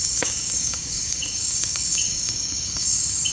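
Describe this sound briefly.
Night insects chirping steadily: a dense high cricket chorus.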